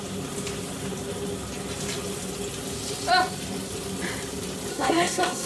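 Bacon frying in a pan, a steady sizzling hiss, with a brief voice about three seconds in and more voices near the end.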